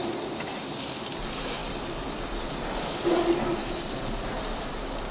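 Chicken thighs sizzling on the hot grate of a Weber Q gas grill as they are turned skin side down, a steady hiss.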